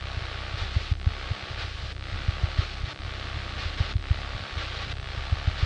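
Aviat Husky light aircraft's engine and propeller running steadily on a slow landing approach, heard from inside the cockpit, with irregular low buffeting of wind on the microphone.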